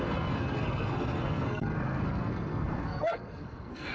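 Steady motorcycle and street-traffic rumble. About three seconds in it is broken by one short, very loud sharp sound that rises in pitch, after which the background is quieter and a brief higher sound follows near the end.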